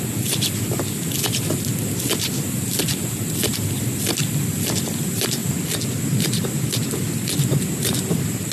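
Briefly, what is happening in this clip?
Heavy rain on a tent.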